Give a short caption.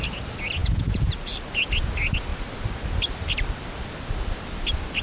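Woodchat shrike singing: many short, high chirps and twitters in quick clusters.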